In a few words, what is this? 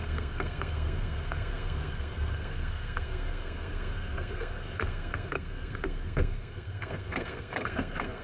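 glider airflow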